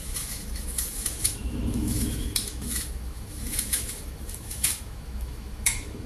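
Small kitchen knife peeling the skin off an apple: a series of short, faint, irregular scraping strokes as the blade cuts through the peel.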